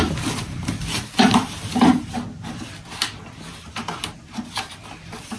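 Rustling and rubbing of a white filter bag being pushed down and smoothed by hand inside a Festool dust extractor's plastic container, with a few soft knocks against the container. The handling is louder in the first two seconds, then quieter.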